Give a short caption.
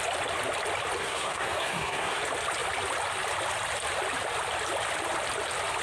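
Shallow stream running steadily, a constant rush of flowing water.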